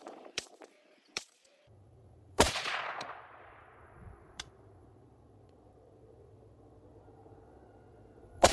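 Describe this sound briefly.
Shots from a 7-inch-barrel 5.56 AR-style rifle fitted with a suppressor.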